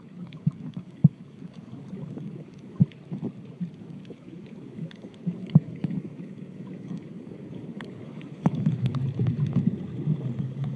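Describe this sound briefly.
Water heard by a submerged microphone while snorkeling: a muffled low rumble with scattered sharp clicks.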